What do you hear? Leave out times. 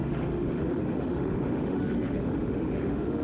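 Vintage R1-9 subway car (1930s-built) running at speed through a tunnel, heard from inside the car: a loud, steady rumble of wheels on rail and running gear, with short faint higher squeaks scattered over it.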